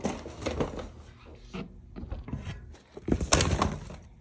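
Handling noise: irregular rustling of fabric and light knocks as the phone is moved about against clothing, with a louder rustle about three-quarters of the way in.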